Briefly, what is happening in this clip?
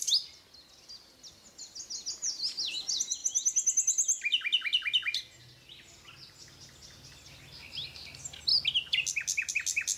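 A songbird singing in separate phrases of rapid, high trills and chirps, with short pauses between the phrases.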